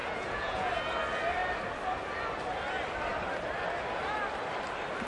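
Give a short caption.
Ballpark crowd murmur: a steady wash of many distant voices with scattered shouts and calls.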